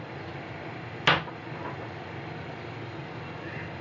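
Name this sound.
steel bowl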